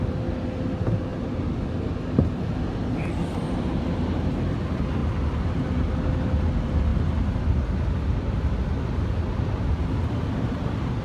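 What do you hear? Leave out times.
Belanger tunnel car wash equipment working over a car, heard from inside the cabin.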